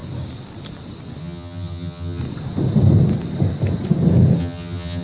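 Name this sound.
thunder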